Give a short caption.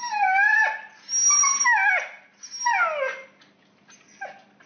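A litter of husky puppies whining and yelping: many short, high calls, a lot of them sliding down in pitch.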